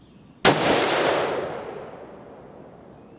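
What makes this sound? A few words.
rifle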